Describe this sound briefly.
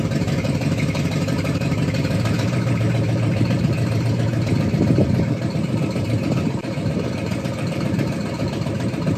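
Lifted Chevrolet dually pickup's engine running at low revs while the truck manoeuvres.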